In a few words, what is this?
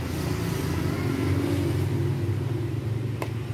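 vehicle engine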